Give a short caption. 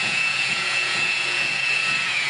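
Electric rotary polisher with a wool buffing pad running at steady speed with a high whine as it buffs a motorcycle's painted fuel tank.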